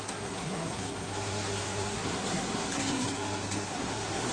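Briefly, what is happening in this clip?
Industrial apple washing and polishing machine running: steady mechanical noise from its geared drive motors and rollers with a low hum, water spraying from the nozzles, and apples knocking as they tumble out onto the conveyor belt.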